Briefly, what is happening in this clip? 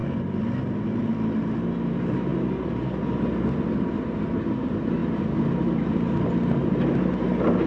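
Banger racing car's engine running, heard from inside the stripped-out car.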